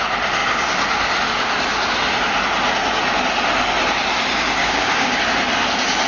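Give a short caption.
LNER A4 Pacific steam locomotive No. 60009, a three-cylinder 4-6-2, working a train away, with a steady rush and hiss of steam.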